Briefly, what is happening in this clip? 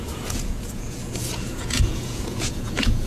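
Foil trading-card pack wrapper torn open and crinkled by hand.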